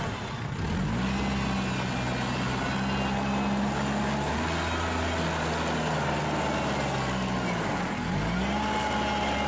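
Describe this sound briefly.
Kubota L4740 compact tractor's diesel engine running under load as the tractor drives, with a higher whine over the engine note. The engine speed drops and climbs back several times.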